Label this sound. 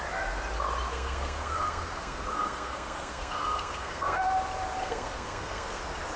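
birds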